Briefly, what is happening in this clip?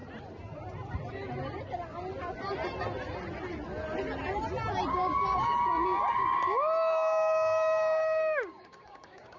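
Crowd chatter.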